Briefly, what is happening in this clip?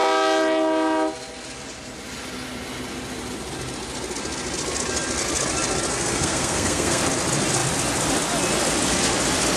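Passenger train's diesel locomotive horn sounding a series of blasts for a grade crossing.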